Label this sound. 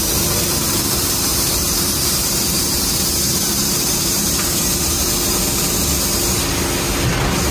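hiss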